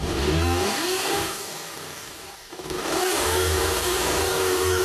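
Bosch corded hammer drill boring into a masonry wall. There is a short burst at the start, then the motor speeds up, slows again, and about two and a half seconds in picks back up to run steadily.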